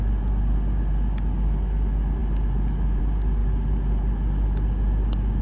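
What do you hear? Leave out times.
Class 220 Voyager diesel multiple unit's engines running with a steady deep hum, with sharp clicks now and then.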